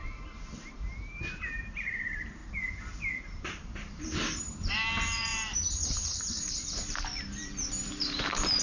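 A sheep bleats once, for about a second, about four and a half seconds in, over birdsong of short chirps and quick high repeated notes.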